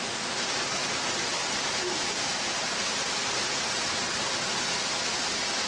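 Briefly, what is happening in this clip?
Waterfall and stream water rushing steadily over rocks.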